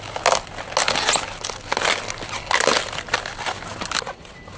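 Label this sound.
cabbage leaves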